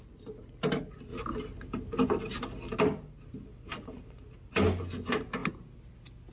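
Small flat-blade screwdriver prying at the plastic locking clip of the throttle position sensor's wiring connector: a string of irregular plastic clicks and knocks, the loudest about four and a half seconds in.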